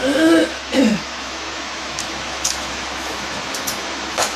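A brief murmur of a woman's voice, then a few scattered light clicks and taps as a bamboo bed tray is handled and its folding legs are moved.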